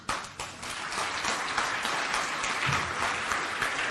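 Audience applause breaking out all at once: a few separate claps first, swelling within about a second into steady clapping from many hands.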